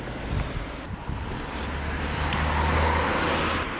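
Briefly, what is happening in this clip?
Mountain bike rolling over paving stones with a few light clicks and rattles, while road traffic swells alongside.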